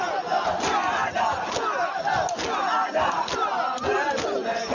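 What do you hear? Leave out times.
A dense crowd of men shouting and chanting together in mourning.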